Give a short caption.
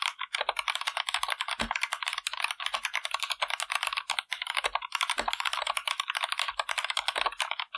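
Fast, continuous typing on an Anne Pro 2 60% mechanical keyboard with stock Kailh Box Red linear switches: a dense stream of key clacks.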